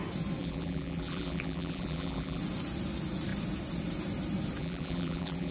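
Meat sizzling on a yakiniku tabletop grill, a steady hiss that swells and fades several times, over the even hum of the grill's smoke-extraction fan. Two light knocks at the start.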